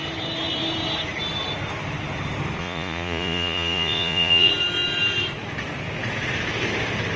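Steady street traffic noise, with a few high steady tones sounding over it near the start and again about three and a half to four and a half seconds in.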